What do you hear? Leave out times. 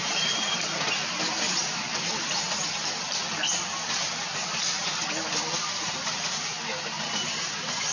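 Young monkeys wrestling in dry leaves, giving faint high-pitched squeals over a steady background hiss.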